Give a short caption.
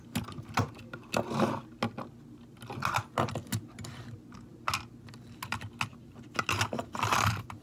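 Diecast toy cars and a toy box truck handled on a wooden tabletop: irregular small clicks, taps and short scrapes.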